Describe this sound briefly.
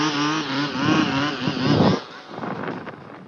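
Motorized lawn edger running while its blade cuts the grass edge along a concrete driveway.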